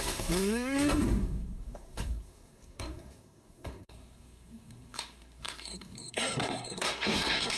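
Handling noise from a plastic trash bag and a plastic wastebasket: rustling with a rising glide about half a second in, then a string of sharp separate knocks and thuds, growing busier near the end.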